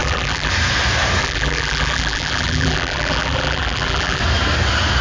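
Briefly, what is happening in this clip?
Steady low hum and hiss of restaurant room noise, unchanging throughout.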